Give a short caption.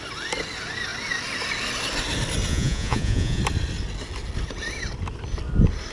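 Radio-controlled rock crawler running, its brushless motor and geared drivetrain whirring as it drives over grass.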